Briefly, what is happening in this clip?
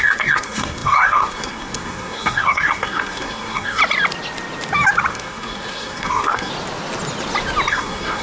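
Farmyard poultry calling over and over in short, rapid bursts, with a few brief lulls.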